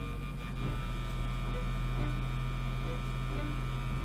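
Steady low electrical hum from the speaker of an early-1930s Auburn AC/DC TRF radio, heard while the set is slowly brought up on reduced voltage, with the low drone of a trash truck outside underneath it.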